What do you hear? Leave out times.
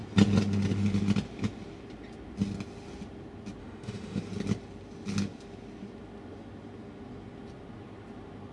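An arc welder's electrode arcing against a circuit board in repeated bursts of crackling buzz.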